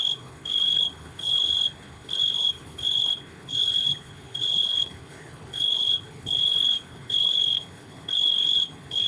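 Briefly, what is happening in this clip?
Tree cricket stridulating with its wings raised.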